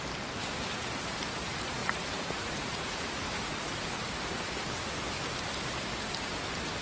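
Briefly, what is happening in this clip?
Steady rain falling, an even hiss of many drops, with now and then a single sharper drop standing out.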